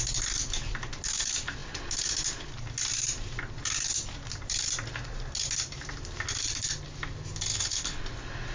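Hand ratchet clicking in short bursts, about one a second, as the cam carrier bolts on a Honda CB750 SOHC cylinder head are run down before final torquing.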